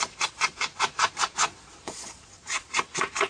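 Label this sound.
ink blending brush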